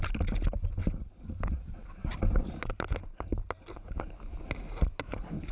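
Scuba gear and fins being handled close to the camera: irregular knocks, clicks and rustling over a steady low rumble.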